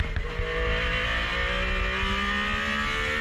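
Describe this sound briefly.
Metro 6R4 rally car's 3.0-litre V6 heard from inside the cabin, pulling hard up through the gears: the engine note climbs in pitch and drops sharply at each gear change or lift, several times over, with a few sharp cracks near the drops.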